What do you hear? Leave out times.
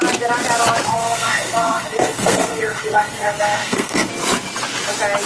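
Scattered light clicks and taps of ring boxes and rings being handled and swapped, over a faint voice in the background.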